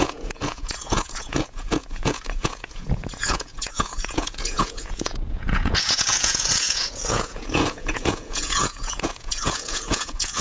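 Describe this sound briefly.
Thin sheets of ice being bitten, chewed and crushed close to the microphone: dense, irregular crunching and crackling throughout.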